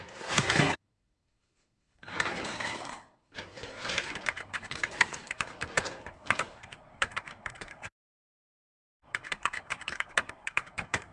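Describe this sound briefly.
Small hard plastic 3D-printed parts clattering and rattling as they are handled and tipped out by hand among plastic storage crates. It comes in four spells of dense clicking, with short pauses between them.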